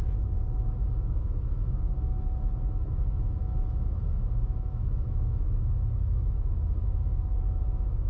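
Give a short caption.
A large engine running at a steady speed: a deep rumble with a constant hum above it.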